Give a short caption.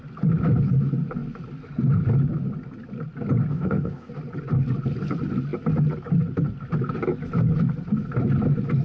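Wind buffeting the action camera's microphone aboard a small boat on choppy sea, in quick uneven gusts, with water slapping against the hull and a steady high hum underneath.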